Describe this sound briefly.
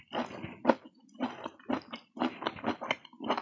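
Close-up chewing with wet mouth smacks, a quick irregular run of short smacks and clicks, as a man eats noodles and rice.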